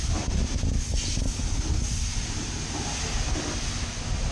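High-pressure car wash wand spraying water onto a car, a steady hiss. Low thumps sound in the first second and a half.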